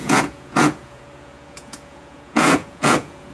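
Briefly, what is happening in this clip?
Cordless drill driving the screws of a Ford Bronco door panel, its clutch set to about 6 so the screws don't strip.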